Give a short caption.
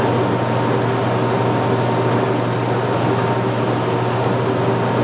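Steady mechanical hum of a running horizontal boring mill and its rotary phase converter, with a deep low hum and a faint steady whine above it, unchanging throughout.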